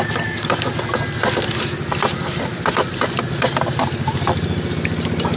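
A small engine runs steadily in the background with a fast, even pulse. Over it come scattered sharp clicks and knocks from fishing line and net being handled in a small wooden outrigger canoe, the loudest about two and a half seconds in.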